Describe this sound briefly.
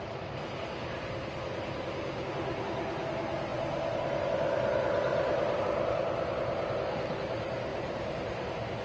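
O scale two-rail model trains running on the track.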